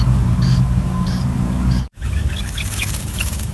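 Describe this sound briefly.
Yellow-vented bulbul nestlings begging.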